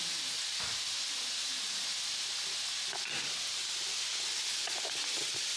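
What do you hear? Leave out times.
Potatoes frying in hot oil in a pan, a steady sizzle.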